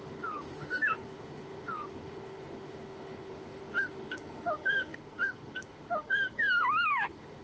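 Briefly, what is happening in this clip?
Newborn puppies squeaking and whimpering while nursing.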